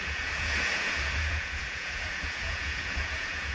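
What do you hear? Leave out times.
Small waves washing and breaking on a sandy shore, under gusts of wind buffeting the microphone.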